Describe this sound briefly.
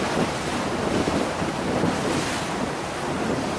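Wind buffeting the microphone and water rushing and splashing along the hull of a small motorboat under way through choppy water, rising and falling in gusts.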